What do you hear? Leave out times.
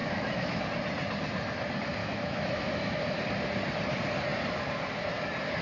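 Freight cars of a long train rolling past at track speed: a steady rumble and rail noise from the wheels, with a steady tone running through it.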